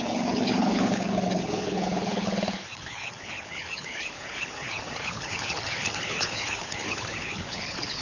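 A low, steady animal growl with a clear pitch lasts about three seconds and cuts off abruptly. Then a bird gives a quick run of short chirps, about three a second.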